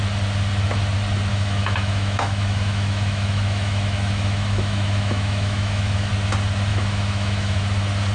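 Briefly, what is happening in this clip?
A steady low hum, with a few light clinks and taps of a wooden spatula against a frying pan as chopped chicken is stirred.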